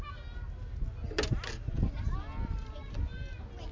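Voices of onlookers talking, unclear and not close, over a steady low rumble, with two sharp knocks about one and a half seconds in.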